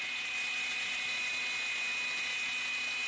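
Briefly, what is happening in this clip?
Hydraulic press running under load as its ram slowly squeezes a plastic bottle.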